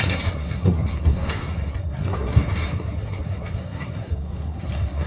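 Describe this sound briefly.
City bus running, heard from inside: a steady low engine hum.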